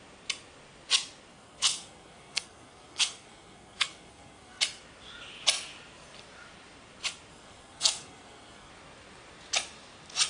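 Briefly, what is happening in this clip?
Metal palette knife dabbing and tapping acrylic paint onto a canvas.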